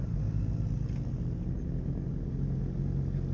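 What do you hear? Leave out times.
Sport bike's inline-four engine running steadily at low revs while the bike rolls slowly through the paddock.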